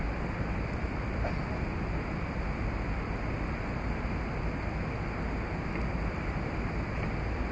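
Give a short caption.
Steady, even outdoor rushing noise with no distinct events, at a constant level.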